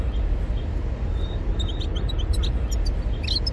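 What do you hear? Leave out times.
European goldfinch singing: a few scattered twitters.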